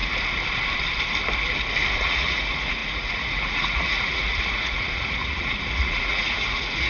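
Hobie 21SE catamaran hulls rushing through choppy water under sail: a steady hiss of water and spray, with a low rumble of wind buffeting the microphone.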